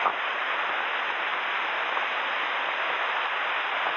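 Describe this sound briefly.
Steady rush of a mountain stream tumbling over small falls and cascades, running high after a typhoon. A few faint clicks and knocks come through over it.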